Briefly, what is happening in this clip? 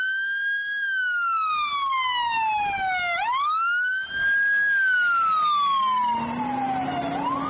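Scania fire engine pulling out with its truck engine running.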